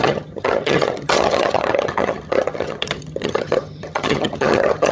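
Kitchen handling noises: irregular crinkling and rustling with light knocks.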